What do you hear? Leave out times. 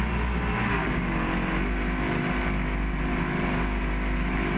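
Racing tunnel-hull powerboat's outboard engine running hard at speed, with wind and water rushing over the hull.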